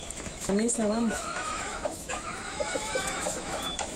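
Chickens clucking faintly, with a short wavering call about a second in and softer calls after it.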